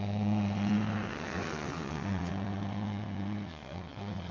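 Road vehicle engine droning steadily with road and wind noise while driving behind a loaded dump truck; the low hum breaks off and picks up again twice.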